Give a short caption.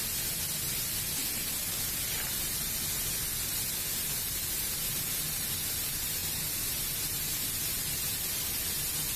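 Steady hiss at an even level, strongest in the high frequencies.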